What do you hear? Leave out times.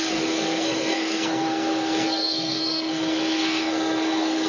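CNC router spindle running steadily while a small carving bit cuts detail into a wooden relief: a steady whine over the hiss of the cut.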